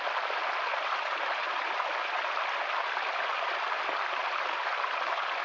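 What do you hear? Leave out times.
Small woodland stream cascading over rocks into a shallow pool: a steady, even splashing rush of water.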